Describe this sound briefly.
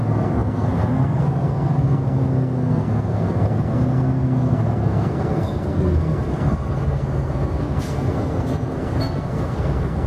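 Cummins ISL9 diesel and Allison B400R automatic transmission of a Nova Bus LFS, heard from inside the passenger cabin.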